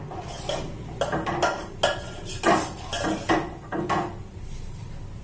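Metal spoon stirring a stainless steel pot of milk and vermicelli, clinking and scraping against the pot again and again, then dying away near the end.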